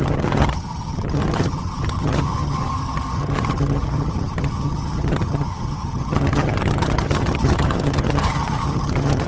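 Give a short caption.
Arctic Cat snowmobile engine running, its pitch rising and falling with the throttle, under heavy wind buffeting on the helmet-camera microphone. Occasional sharp knocks as the sled jolts over bumps.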